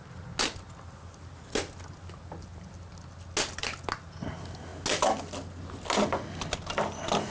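Orange plastic busbar cover and its metal bus bars being worked loose from the clips on a Nissan LEAF battery module stack: a scattered series of sharp plastic snaps and clicks as the clips let go, coming more often in the second half.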